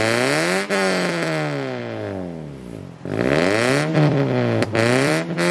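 Toyota Vios four-cylinder engine revved repeatedly while standing, heard at the tailpipe of a newly fitted NDK DK V3 03 aftermarket exhaust with loop resonator. The revs rise to a peak about half a second in and fall away slowly, then climb and drop twice more in quicker blips near the end.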